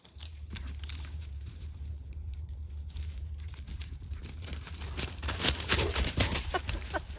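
Dry grass and dead leaves rustling and crunching underfoot as a dog runs through them. The crackling is faint at first and grows louder and denser in the second half as the dog comes close.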